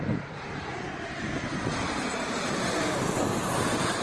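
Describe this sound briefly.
A four-engined BAe 146-family regional jet passing low overhead on final approach to land.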